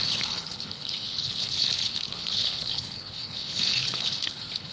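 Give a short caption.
Water sprinkling from a plastic watering can's rose onto wet soil and compost: a steady, even hiss of many fine streams.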